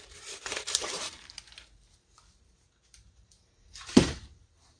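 Crumpled brown kraft paper crinkling and rustling as it is pulled out of a felt clog, for about the first two seconds. About four seconds in comes a brief, louder rustle with a thud.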